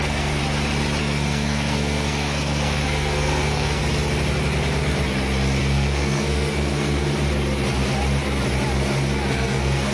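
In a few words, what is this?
tractor engine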